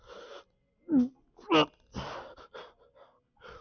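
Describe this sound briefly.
A man breathing hard.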